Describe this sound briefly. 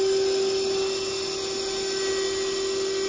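Richpeace template milling machine running.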